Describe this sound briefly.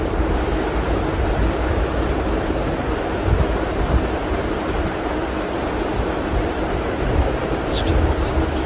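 Steady background hiss of the recording with a faint steady hum, and a few faint clicks scattered through.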